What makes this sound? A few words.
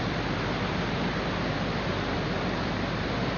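river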